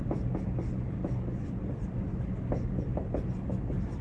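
Marker writing on a whiteboard: a run of short, faint strokes as words are written out.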